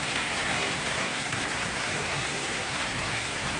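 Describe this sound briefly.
Steady rain falling on lawns, trees and pavement, a continuous even hiss with a few louder drop taps close by.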